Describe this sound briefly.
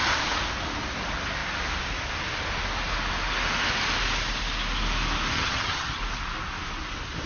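Street traffic on a wet, slushy road: the hiss of tyres swells and fades as cars go by.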